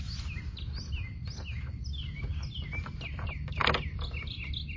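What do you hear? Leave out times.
Many small birds chirping, a rapid string of short falling chirps, with a few sharp clicks and knocks from hands unscrewing the plastic mounting knobs of a kayak's quick-release seat frame.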